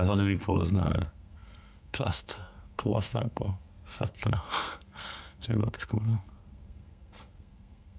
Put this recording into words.
Topology of Homecoming, Imagine walking down a street you grew, up on. Describe every detail you see along, the way. Just simply visualise it in your mind. At first your walks will last only a few minutes. Then after a week or more you will remember, more details and your walks will become longer. Five field recordings part of a new work and memory exercise by artist Stine Marie Jacobsen 2019. Stine Marie Jacobsen visited the Swedish city Tranås in spring 2019 and spoke to adult students from the local Swedish language school about their difficulties in learning to read and write for the first time through a foreign language. Their conversations lead her to invite the students to test an exercise which connects the limited short term memory with long term memory, which can store unlimited amounts of information. By creating a stronger path between short and long term memory, perhaps more and new knowledge will symbolically and dynamically merge with one’s childhood street and culture.